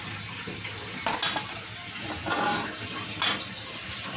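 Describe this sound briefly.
A serving spoon knocking against a ceramic plate and a wok: three sharp clicks spread out, with a little scraping between them, over a steady low hiss.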